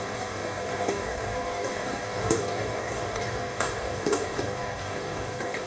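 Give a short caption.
Stand mixer motor running steadily as it beats cake batter, with repeated sharp metal clinks of a stainless steel bowl and spoon knocking against the mixer bowl while the liquid is poured and scraped in.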